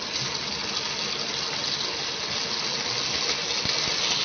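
Strips of maling (canned luncheon meat) sizzling steadily in hot oil in a stainless steel pot.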